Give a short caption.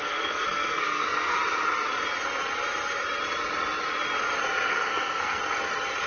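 Handheld battery-powered saw cutting through a dead avocado tree trunk. It makes a steady motor whine that wavers in pitch as it bites. It runs in three bursts.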